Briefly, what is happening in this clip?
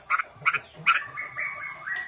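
White-rumped shama (murai batu, Borneo type) singing loudly: a run of short, sharp notes.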